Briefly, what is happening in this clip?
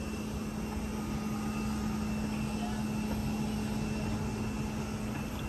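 Airport apron bus running, a steady engine and road rumble heard from inside the bus.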